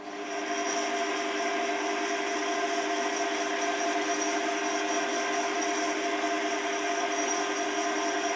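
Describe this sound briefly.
Small benchtop metal lathe running steadily, its motor and gearing giving a constant multi-pitched hum, while cutting and abrasive paper rub on the spinning metal workpiece.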